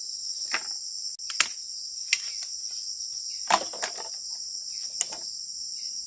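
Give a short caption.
Steady high-pitched insect chorus, typical of crickets, with scattered sharp clicks and knocks over it, a few of them louder.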